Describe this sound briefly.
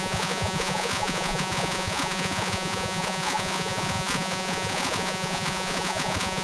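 Small waterfall cascading over rock ledges into a stream pool: a steady, unbroken rush of falling and splashing water.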